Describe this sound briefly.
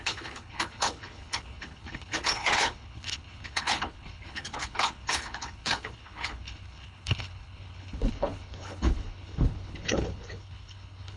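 Irregular light metallic clicks and clinks from small steel parts and hand tools being handled.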